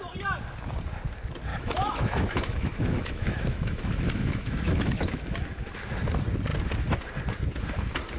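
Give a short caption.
Mountain bike riding down a dirt forest trail: tyres rolling over dirt and roots, the bike rattling and clattering over bumps, with wind rushing over the microphone.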